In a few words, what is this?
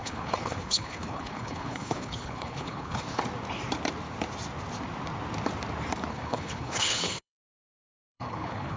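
ambience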